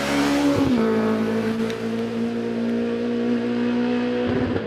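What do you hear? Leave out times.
Rally car engine at full throttle, its pitch climbing as it approaches.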